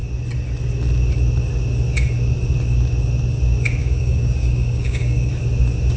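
A steady low electrical hum with a faint high whine over it, and four light clicks, a second or two apart, from the plastic disc clamp being handled.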